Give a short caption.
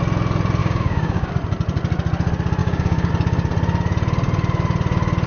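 Engine of a motorized river boat, heard from on board, running steadily under way.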